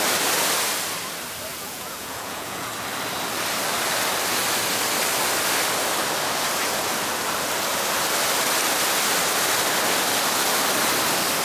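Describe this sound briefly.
Surf on a sandy beach.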